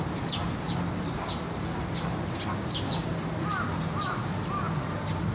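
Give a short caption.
Birds calling.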